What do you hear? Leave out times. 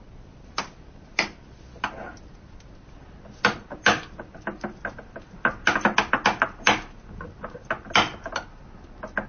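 Metal spoon clicking against a glass bowl while stirring thick strained yogurt with garlic.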